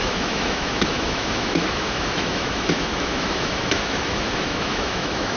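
An ice climber's gear striking frozen waterfall ice: four sharp strikes about a second apart, the second the loudest, over a steady hiss.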